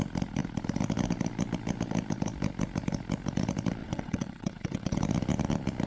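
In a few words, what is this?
model engine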